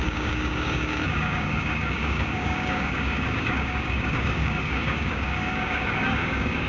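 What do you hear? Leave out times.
Onboard sound of an open-wheel race car's engine running steadily at a fairly even throttle, with no big revving.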